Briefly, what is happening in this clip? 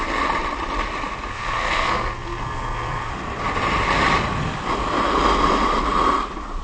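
Skis running and turning on a groomed piste, with wind rushing over the camera microphone. The rush is loud and steady, swelling through the turns and dropping briefly several times between them.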